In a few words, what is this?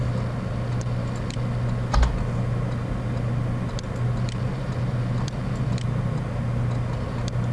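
hum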